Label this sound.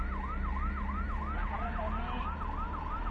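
siren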